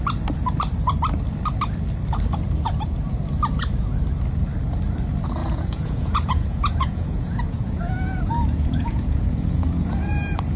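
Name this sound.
monkey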